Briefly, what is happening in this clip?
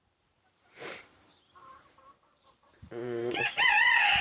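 A rooster crowing.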